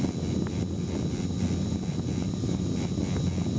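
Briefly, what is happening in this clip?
Gaui 330X quadcopter's brushless motors and propellers running steadily in flight, heard close up from the camera on board. A steady hum carries a thin, constant high whine above it.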